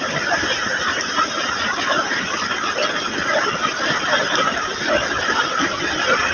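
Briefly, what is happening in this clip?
Close-up eating sounds of chicken feet being picked at and chewed, with small wet clicks and smacks, over the steady rush of river water.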